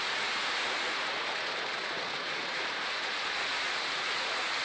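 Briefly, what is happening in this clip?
Ground-level fireworks barrage: firecrackers going off so fast that they merge into one loud, continuous crackle, with no single bang standing out.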